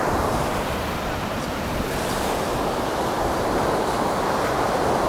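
Surf breaking on a sandy beach, a steady rush of waves, with wind buffeting the microphone.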